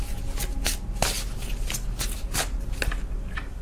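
A deck of tarot cards being shuffled by hand: a quick, irregular run of sharp card clicks and flicks, several a second.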